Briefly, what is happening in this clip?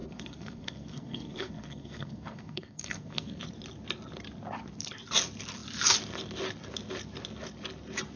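Close bites and chewing of a flaky-pastry injeolmi tart.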